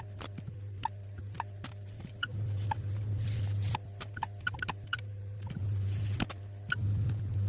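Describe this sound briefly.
Electric potter's wheel humming steadily as it turns a large clay bowl, the hum dropping and coming back abruptly several times. Many short sharp clicks and taps sound over it.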